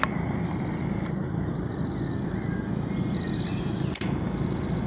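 Forest ambience: insects buzzing steadily at a high pitch over a low, steady rumble, with two brief dropouts in the sound, one just after the start and one about four seconds in.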